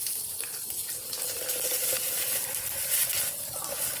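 Water pouring from a kettle into a glass French press: a soft splashing hiss with a faint tone that creeps up in pitch as the press fills. A single light click a little after three seconds in.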